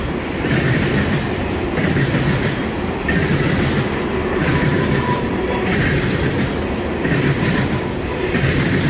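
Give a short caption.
Freight train tank cars rolling past close by: a steady rumble of steel wheels on rail.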